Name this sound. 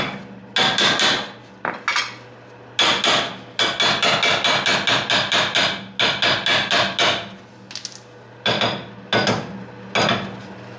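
hammer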